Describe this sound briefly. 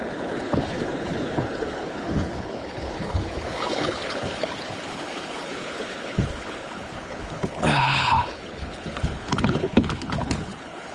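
Shallow river water rushing over rocks, with a kayak paddle dipping and splashing and occasional knocks against the hull.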